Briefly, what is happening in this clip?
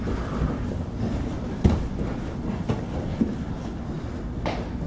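Grapplers' bodies scuffling and shifting on a padded gym mat, with a few short thumps.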